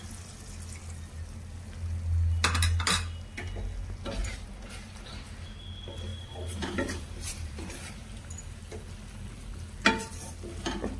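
Sauce sizzling in a wok as cornflour slurry is poured in and stirred to thicken it. A spatula scrapes and knocks against the pan in irregular strokes, the loudest about two and a half seconds in and near the end, over a low steady hum.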